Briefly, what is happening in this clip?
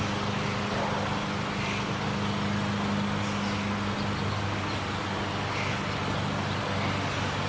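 Forest monorail car running along its rail: a steady low drive hum over a continuous rumble.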